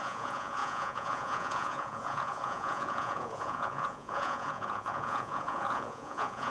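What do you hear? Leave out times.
Outboard motors of Zodiac inflatable boats running over rough, choppy water in strong wind: a loud, steady, noisy sound with no breaks.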